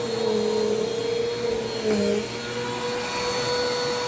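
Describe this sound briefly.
Bissell PowerForce Compact Turbo upright vacuum (6.2-amp motor) running while being pushed back and forth over carpet on a test run after repair.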